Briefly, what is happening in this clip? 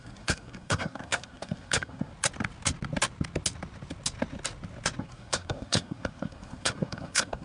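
Drill press cutting a series of holes into a hardwood board, a loud rhythmic pulsing cutting noise.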